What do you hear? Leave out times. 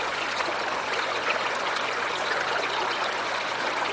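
Stream water running over rocks, a steady, even rush of noise.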